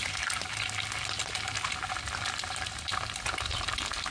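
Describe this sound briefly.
Rain beginning to fall on a tarp.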